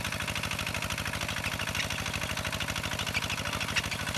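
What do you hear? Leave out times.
Kubota walking tractor's single-cylinder diesel engine running steadily with a fast, even chugging beat.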